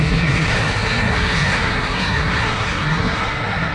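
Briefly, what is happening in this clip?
Jet engines of a MiG-31, its twin D-30F6 afterburning turbofans, running on the runway.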